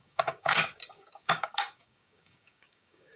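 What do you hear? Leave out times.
Irregular metallic clicks and knocks as a battery mounting plate is shifted and pushed into place on a bicycle frame tube.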